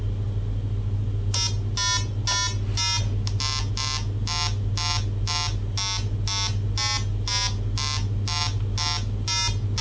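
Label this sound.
speaker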